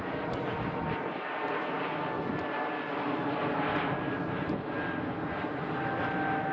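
Airplane flying over, a loud steady rumble with whining tones that slowly fall in pitch as it passes.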